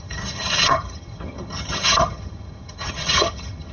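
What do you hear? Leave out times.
Cleaver chopping napa cabbage on a wooden cutting board.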